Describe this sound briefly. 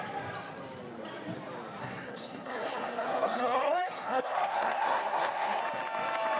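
Live gym sound of a basketball game: a ball dribbling on the hardwood court, sneakers squeaking, and players and spectators calling out in a large hall.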